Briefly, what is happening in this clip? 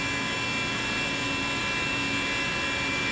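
5-axis CNC machine spindle running steadily with a high whine as its cutter machines a high-density urethane (butterboard) mold, played back through room speakers.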